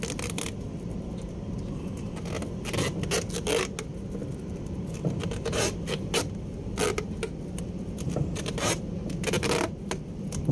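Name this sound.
duct tape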